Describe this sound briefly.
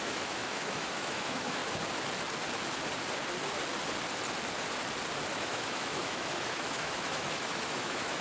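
Heavy rain pouring down steadily, a dense even hiss of a downpour.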